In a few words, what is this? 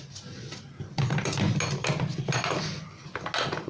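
pressure cooker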